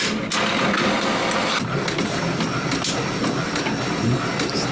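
HP DeskJet 2130 inkjet printer printing a colour page: the paper-feed and print-carriage mechanism starts up abruptly and runs steadily, broken by a series of sharp clicks.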